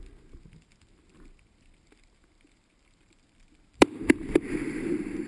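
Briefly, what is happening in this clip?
Boom of a dynamite blast set off for blast fishing, heard underwater.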